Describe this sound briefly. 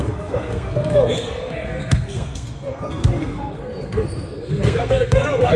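Basketballs bouncing on a hardwood gym floor in irregular thuds during play, with players' indistinct shouts and chatter echoing around the large gym.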